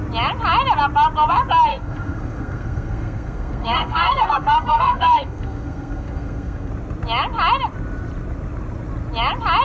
Speech > Solo speech
Nhẵn Thái Bà Con Cô Bác Ơi
Woman sell fruit. Record use iPhone 7 Plus 2024.12.04 07:56.
business, fruit, viet, voice